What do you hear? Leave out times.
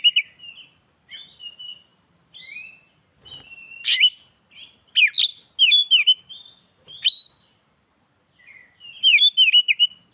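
Oriental magpie-robin (black-breasted kacer) singing a long, varied run of short phrases, many with sharp downward sweeps, in quick bursts with brief pauses between them.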